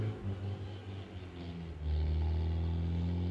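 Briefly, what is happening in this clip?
Off-road 4x4 engine labouring under load on a steep mud climb, its revs rising and falling.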